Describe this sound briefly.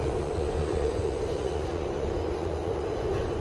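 New York City subway train running on the track through the station: a steady, loud rumble of wheels and running gear.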